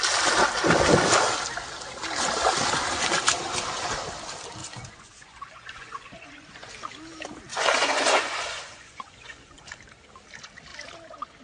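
Water splashing and streaming off a wet cast net as it is hauled up out of the pond for about five seconds. After a quieter pause, a single splash about seven and a half seconds in as the thrown net lands on the water.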